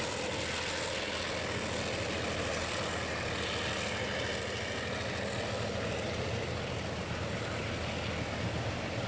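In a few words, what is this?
freight train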